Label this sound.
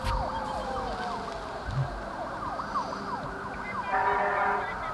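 siren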